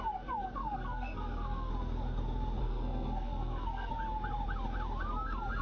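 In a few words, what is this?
police siren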